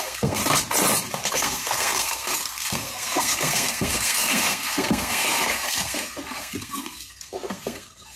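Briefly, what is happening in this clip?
Clear plastic wrap crinkling and tearing as it is pulled off a cardboard box, with scrapes and taps of the cardboard being handled.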